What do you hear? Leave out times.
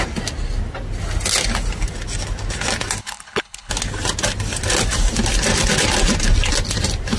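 Patchouli incense sticks being counted out and handled: faint clicks and light taps of the sticks against each other, with a few longer bursts of plastic-bag rustling.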